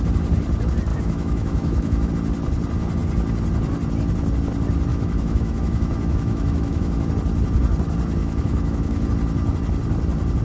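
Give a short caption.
Bell UH-1 "Huey" helicopter in cruising flight, heard from inside the cabin: its turbine engine and two-blade main rotor running loud and steady.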